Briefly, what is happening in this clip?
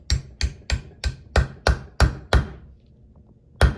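Claw hammer tapping on a 16 mm steel socket set over a new brass air-line cartridge, driving it into a port of an Air Lift Performance suspension manifold.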